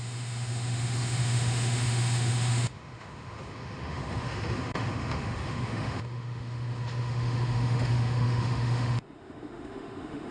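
A machine running steadily, with a constant low hum under a broad rushing noise, in several short clips that change abruptly about every three seconds.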